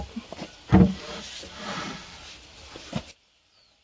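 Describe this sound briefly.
Bamboo poles knocking and scraping as a pole is pushed into a bamboo roof frame: a handful of sharp hollow knocks over a steady high hiss.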